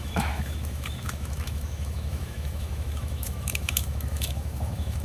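Small clicks and crackles of a cooked shrimp's shell being peeled by hand and bitten into, over a low steady rumble.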